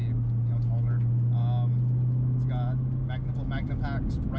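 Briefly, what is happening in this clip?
Supercharged 2007 Mustang GT's 4.6-litre V8 and exhaust heard from inside the cabin.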